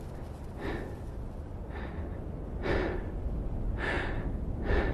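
A person breathing hard, with a heavy gasping breath about once a second and the loudest breaths in the second half, over a steady low rumble.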